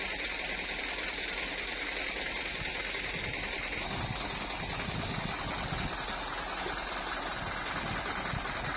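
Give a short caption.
Diesel engine of a heavily loaded Mitsubishi Fuso truck running steadily on a soft muddy climb.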